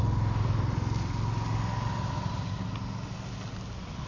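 Motorcycle engine running on the move, getting gradually quieter as it eases off.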